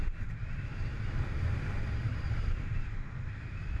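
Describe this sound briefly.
Wind rushing over an action camera's microphone during a ski run, with the skis hissing and scraping on groomed snow.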